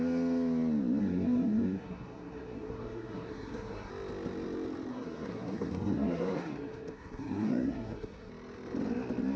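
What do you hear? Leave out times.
A 250cc two-stroke dirt bike engine under way, its pitch climbing and dropping again and again as the throttle is opened and closed.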